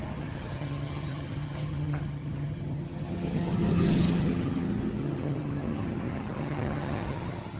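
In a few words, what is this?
vehicle engine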